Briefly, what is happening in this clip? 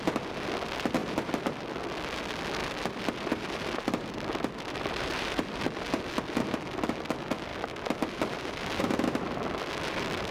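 Fireworks display: aerial shells bursting overhead in a dense, unbroken barrage of bangs, pops and crackling stars.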